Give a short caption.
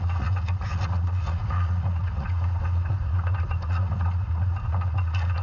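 Steady low machinery hum and rumble heard underwater through the camera housing on a scallop survey dredge under tow, typical of the towing vessel's engine and propeller noise carried through the water, with faint scattered ticks.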